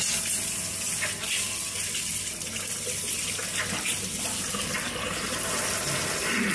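Water running from a salon shampoo basin's handheld spray nozzle while a client's hair is rinsed, with a steady hiss of spray and splashing into the basin that grows louder near the end.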